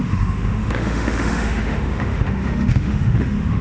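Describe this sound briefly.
Aerial fireworks display: shells bursting in a continuous run of booms and bangs over a deep rumble.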